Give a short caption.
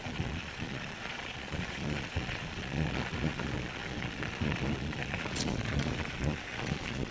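Wind buffeting the microphone of a camera on a moving mountain bike, over the rumble and rattle of the bike rolling.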